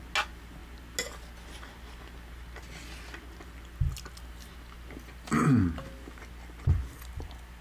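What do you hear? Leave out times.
A spoon scraping and tapping rice across a metal sheet pan, with chewing and scattered clicks and low knocks.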